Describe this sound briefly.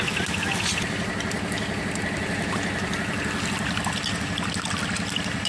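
Rice being washed by hand in water in a metal bowl: water swishing and trickling.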